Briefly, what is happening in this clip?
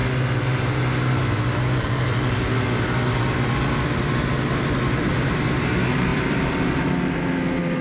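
Snowmobile engine running steadily while riding.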